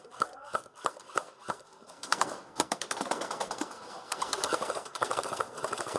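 Airsoft rifles firing: single shots a few times a second at first, then rapid full-auto bursts from about two seconds in.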